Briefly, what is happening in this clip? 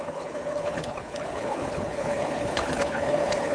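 7¼-inch gauge miniature steam locomotive running with a short freight train, wheels rolling and clicking on the rails; the sound swells and fades as the train moves along.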